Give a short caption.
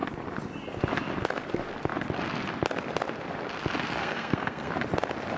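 Many firecrackers popping and crackling at a distance over a steady rumble of fireworks.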